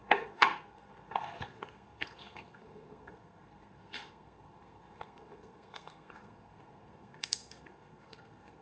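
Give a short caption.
Printed card pieces of a toy car kit being popped out of their die-cut sheet and handled: irregular sharp snaps and clicks of card, some much louder than others.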